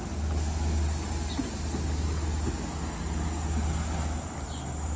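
Wind buffeting the microphone: a fluttering low rumble over a steady outdoor hiss.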